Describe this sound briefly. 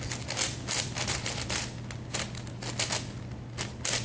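Plastic Cubing Classroom MF5 5x5 speedcube being turned fast in a timed solve: rapid, irregular clacking of the layers in quick runs broken by short pauses.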